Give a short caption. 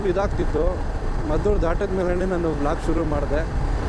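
A man talking over the steady low rumble of a motorcycle riding at road speed, with wind and engine noise.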